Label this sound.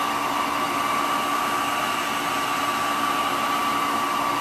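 hair dryer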